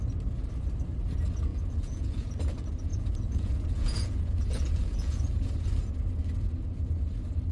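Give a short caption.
Steady low rumble of a motorhome driving along a paved road, engine and tyre noise.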